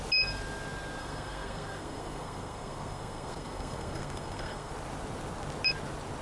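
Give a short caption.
Steady low hum of the running 3D scanner and turntable.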